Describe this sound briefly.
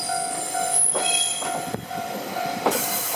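A Wakayama Electric Railway 2270-series two-car electric train running slowly through a curve into a station.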